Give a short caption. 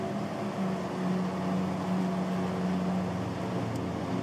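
A classic 1960s Chevrolet sedan's engine running with a steady low hum.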